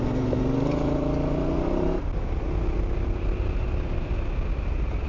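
Yamaha Ténéré 700's parallel-twin engine pulling along under throttle, its note rising slowly, then dropping to a lower, steady note a little over one and a half seconds in.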